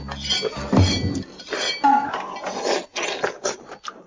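Chopsticks tapping and clinking against porcelain bowls and plates as food is picked up: a quick run of small clicks, with one brighter ringing clink about two seconds in.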